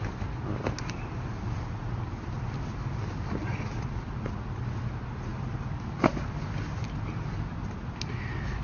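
Near-quiet outdoor background with a low steady hum and a few faint handling ticks, broken by one sharp click about six seconds in. A man's voice starts right at the end.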